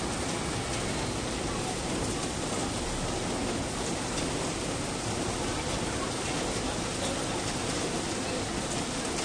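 Heavy monsoon rain pouring steadily, a dense, even hiss of rain falling on buildings, trees and the ground.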